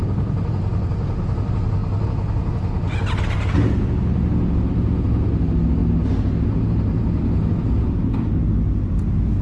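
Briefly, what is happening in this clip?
Suzuki SV400S 90-degree V-twin engine running at low speed as the motorcycle rolls slowly.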